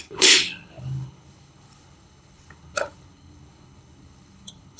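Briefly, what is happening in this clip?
A quick run of about six sharp metallic knocks as a screwdriver is worked against the laminated steel core of a small step-down transformer to separate its plates.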